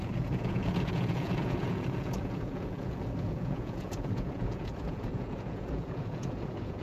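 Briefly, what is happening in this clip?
Automatic car wash heard from inside the car's cabin.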